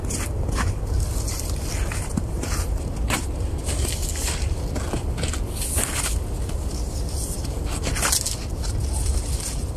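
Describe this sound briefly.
Footsteps crunching on snow and dry cut reed stalks rustling and rattling as armfuls of reeds are carried and laid against a shelter frame, over a steady low rumble of wind on the microphone.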